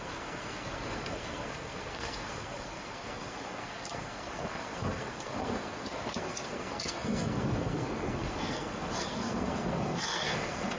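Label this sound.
rain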